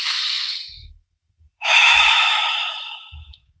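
A man taking a slow, deliberate deep breath close to the microphone. A breath in lasts about a second, then after a short pause comes a longer, louder breath out.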